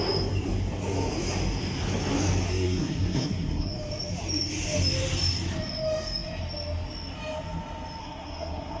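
Container freight wagons rolling past close by, a steady rumble with short, repeated high-pitched wheel squeals. The sound eases over the last few seconds as the end of the train goes by.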